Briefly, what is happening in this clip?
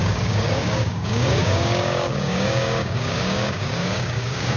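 Demolition derby trucks' engines revving up and down again and again, several at once, over a steady low engine rumble.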